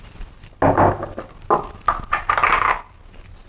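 Hands working a soft butter-and-sugar sablé dough in a glazed ceramic bowl: a sharp knock about half a second in, then several short squishing, rustling noises over the next two seconds.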